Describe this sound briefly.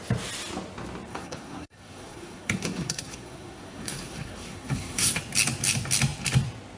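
Ratchet wrench clicking in short quick runs as the wiper arm nuts are tightened down on their pivot shafts, with a few handling knocks in between.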